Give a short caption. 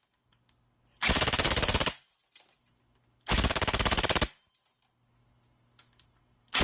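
Airsoft electric gun with an Option 1 brushless motor on a 7.4 V LiPo firing: two single shots.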